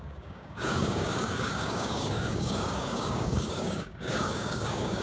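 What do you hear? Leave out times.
Propane roofing torch lit and running.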